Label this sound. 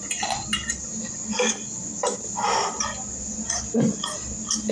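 cutlery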